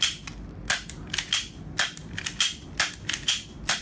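Slide of a Gunstorm Beretta M92 spring-powered airsoft pistol being racked back and released repeatedly, giving sharp plastic clacks about two a second, some in close pairs.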